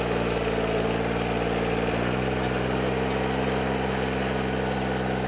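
Engine of a ride-on, rice-transplanter-style planting machine fitted with a seeder, running steadily as it sows beans, its note shifting slightly about two seconds in.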